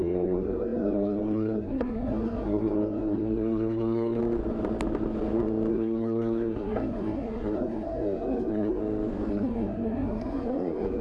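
Kawasaki Z900's inline-four engine with an Arrow aftermarket exhaust, heard from the rider's seat while the bike is underway. The engine note climbs as it accelerates, dips briefly at each gear change, and falls away as the rider eases off near the end.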